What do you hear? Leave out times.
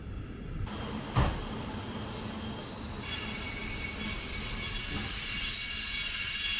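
A regional train running on the line, heard in short cut-together takes.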